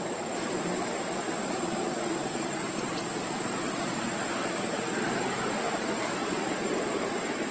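Steady outdoor background noise: a continuous even rushing with a thin, steady high-pitched whine over it, and no distinct events.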